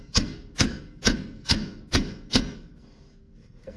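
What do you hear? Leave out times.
Hammer striking a pickle fork wedged into a stuck steering joint, driving the fork in to split the joint apart. A few light taps come first.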